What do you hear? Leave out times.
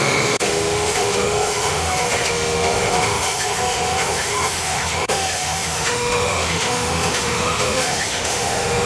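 Backpack brush cutter's small petrol engine running at high speed.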